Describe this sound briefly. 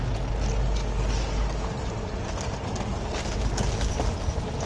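Wind buffeting the microphone and road rumble while riding a bicycle down a paved lane, with scattered light clicks and rattles.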